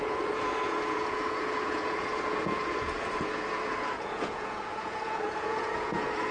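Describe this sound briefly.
Home Hero robot vacuum running over carpet: a steady high motor whine over a lower hum, its pitch wandering slightly up and down, with a few faint clicks along the way.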